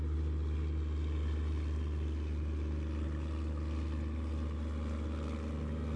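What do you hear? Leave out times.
Large diesel engine running steadily at constant speed, a deep even hum with a low throb that does not change.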